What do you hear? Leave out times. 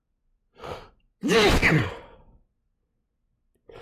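A man's sneezing fit set off by chhinkni sneezing powder.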